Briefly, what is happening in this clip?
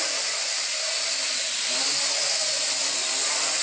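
Think Gizmos Turbo Drone toy quadcopter flying.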